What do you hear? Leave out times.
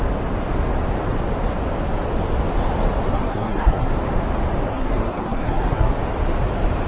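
Ocean surf washing steadily onto a sandy beach, with a low rumble underneath.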